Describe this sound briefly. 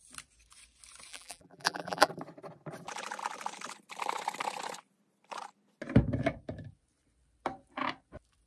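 Mango juice powder and water being mixed: a spoon stirs and clinks against a glass jar.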